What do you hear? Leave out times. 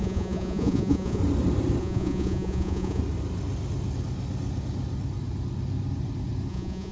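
Loaded coal train rolling past close by: a steady, heavy rumble of steel wheels on rail.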